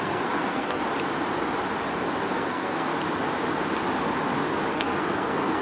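Chalk writing on a chalkboard: scratchy strokes and small taps, over a steady background hiss.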